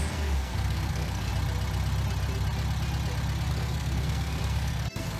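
Car engine running steadily as the car drives along, with a brief break about five seconds in.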